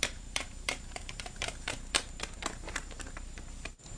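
Small plastic toy figurines tapped along a glass tabletop to make them walk, a string of light, irregular clicks about three a second.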